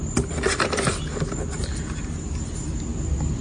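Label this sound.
packaging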